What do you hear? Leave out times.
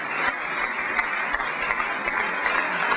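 Crowd applauding: many hands clapping steadily without a break.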